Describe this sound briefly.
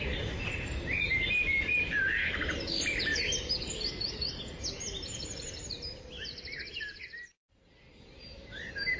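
Several songbirds singing, with many short chirps, quick trills and sweeping calls overlapping, over a faint steady background hum.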